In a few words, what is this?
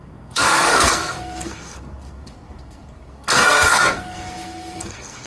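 starter motor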